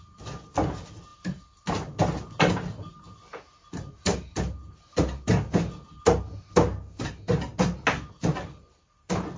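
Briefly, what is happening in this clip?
Thin wooden shelf boards being forced by hand into tight slots of a wooden rack. Runs of rapid wood-on-wood knocks and scrapes are broken by a few short pauses, and the fit is tight because the slightly wet wood has swollen.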